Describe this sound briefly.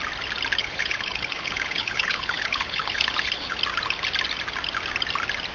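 Water trickling and splashing steadily over a rock fountain, a dense patter of small drips and splashes.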